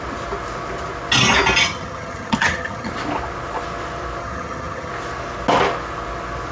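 Small hard objects being handled and set down on a wooden workbench: a brief clattering rattle about one and a half seconds in, a single click a second later, and a sharp knock near the end, the loudest of the three.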